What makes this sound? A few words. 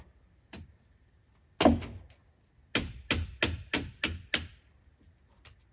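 power drill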